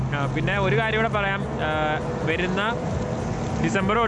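A man talking, over a steady low hum of street traffic that fades about one and a half seconds in.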